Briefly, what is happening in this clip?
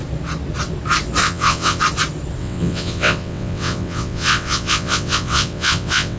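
Paintbrush stippling and scrubbing thick baking-soda paint paste onto a hollow plastic pumpkin.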